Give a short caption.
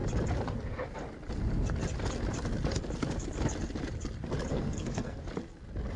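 Mountain bike riding down a rough trail: tyres rumbling over the ground, with a steady stream of small knocks and clatters as the bike goes over roots and rocks.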